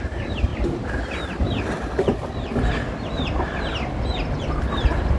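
Chickens calling: a fairly faint, steady string of short, high peeps, each falling in pitch, about two or three a second.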